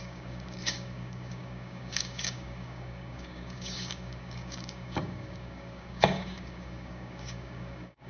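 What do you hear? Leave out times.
Chef's knife chopping onion on a wooden cutting board: single sharp knife strikes at irregular intervals.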